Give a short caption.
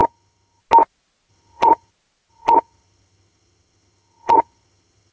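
Key-press beeps from an Axalto handheld card terminal: six short, identical beeps at one mid pitch, one per button press as its menu is scrolled and an option selected.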